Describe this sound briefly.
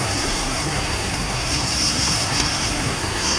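Steady low background hum, with a few faint, soft sounds of a roasted eggplant being rubbed in water in a steel bowl as its charred skin is peeled off.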